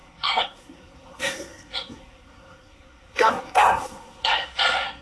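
A string of about eight short dog barks and yips, irregularly spaced, with a quicker run of them in the second half.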